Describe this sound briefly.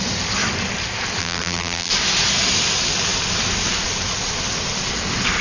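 Food sizzling in a hot pan.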